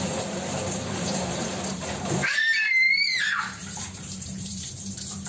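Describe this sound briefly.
Running water splashing onto a tiled floor.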